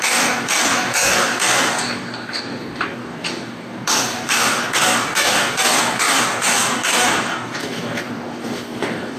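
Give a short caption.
Hammer striking a steel punch to drive a pin out of a planter's two-point hitch.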